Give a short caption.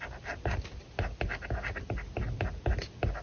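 Plastic stylus tip writing on a tablet's glass screen: a dense run of quick taps and short scratching strokes as each character is written.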